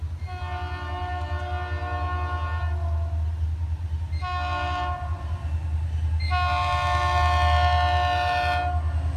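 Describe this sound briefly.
Diesel locomotive air horns.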